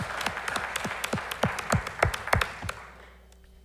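A room full of people applauding, with several louder single hand claps close to the microphone standing out. The applause dies away about three seconds in.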